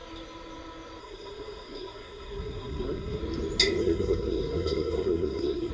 Lithuania, Narkunai, abandoned bridge's railing
contacy microphones placed on abandoned bridge railing